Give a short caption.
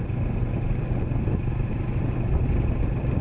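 Motorcycle engine running steadily while riding along a road, a constant low engine hum under a haze of wind and road noise.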